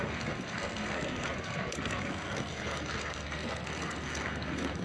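Fishing reel being wound in to retrieve the rig, a steady grinding whirr with a few sharp clicks.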